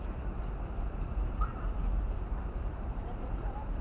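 Busy city street traffic: a steady low rumble of engines and tyres at an intersection, with faint voices of passers-by.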